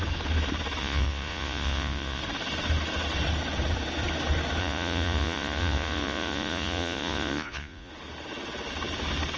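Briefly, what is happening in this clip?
Helicopter hovering low overhead: a steady, loud engine and rotor rumble with a pulsing low beat, and rotor wash buffeting the microphone.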